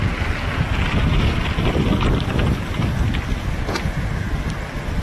Sound effects > Vehicles
Car 2025-11-02 klo 13.27.56
Sound recording of a car passing by in windy conditions. Recording done next to Hervannan valtaväylä, Hervanta, Finland. Sound recorded with OnePlus 13 phone. Sound was recorded to be used as data for a binary sound classifier (classifying between a tram and a car).
Car, Field-recording, Finland